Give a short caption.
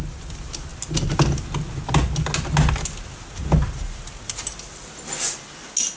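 Ratchet clicks and metal tool clunks as a two-jaw puller is worked on a steering wheel hub to draw the wheel off its column.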